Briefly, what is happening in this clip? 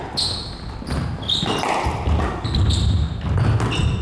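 Squash doubles rally: the ball struck by rackets and smacking off the court walls again and again at an uneven pace, with players' shoes squeaking and thudding on the wooden court floor.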